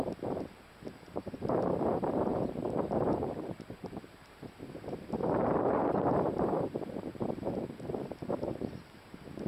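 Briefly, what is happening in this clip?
Wind buffeting the camera microphone in gusts.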